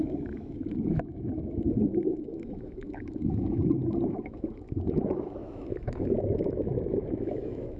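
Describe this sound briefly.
Scuba regulator breathing underwater.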